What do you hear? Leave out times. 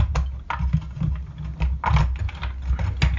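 Small hard-plastic parts of a toy tractor's rear track assembly being handled and fitted by hand: irregular light clicks and taps, over a steady low hum.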